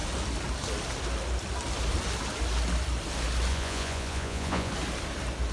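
Wind rumbling on the microphone over a steady wash of churned water from a boat's outboard propellers as it manoeuvres beside a dock.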